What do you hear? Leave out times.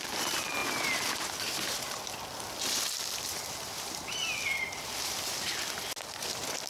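Tarp and bedding fabric being handled and shifted.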